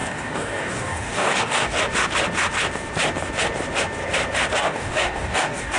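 Emery cloth scrubbed back and forth around the end of a 3/4-inch copper pipe, a quick rhythmic rasping of about four to five strokes a second that starts about a second in. The pipe end is being cleaned to bare copper before flux and solder.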